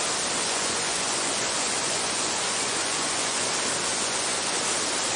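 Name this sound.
waterfall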